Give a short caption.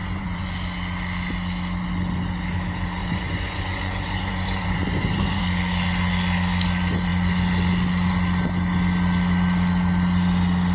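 Diesel locomotive engine running with a steady low drone as an excursion train moves past.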